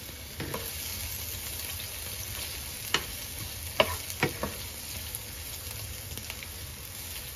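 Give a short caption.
Sliced onions and garlic sizzling steadily in hot cooking oil in a nonstick frying pan. A wooden spatula knocks sharply against the pan now and then as they are stirred.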